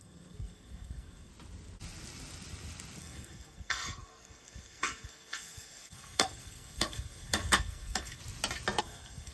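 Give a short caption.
Food frying in a pan.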